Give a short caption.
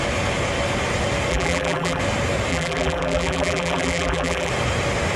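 Steady cabin noise inside a B-52 bomber, the rush of its eight jet engines and airflow.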